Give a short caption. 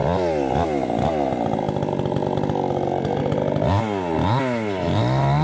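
Petrol chainsaw cutting into the base of a large rain tree trunk.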